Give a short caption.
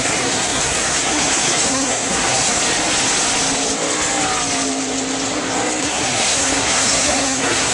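A field of NASCAR Cup stock cars running at speed, their V8 engines making a loud, continuous drone. Several cars passing at once lay falling engine pitches over one another.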